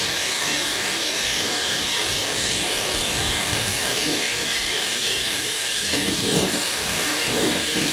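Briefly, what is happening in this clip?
Compressed air hissing steadily out of a CobraView forward skipper ball on a duct-cleaning camera line, blasting debris down the vent run into the main trunk duct.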